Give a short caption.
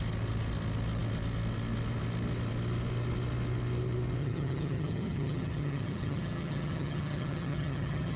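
Single-cylinder four-stroke Briggs & Stratton Animal kart engine running hard under race speed, heard from onboard the caged dirt champ kart.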